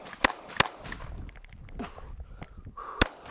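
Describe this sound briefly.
Glock pistol firing rapid shots in two strings.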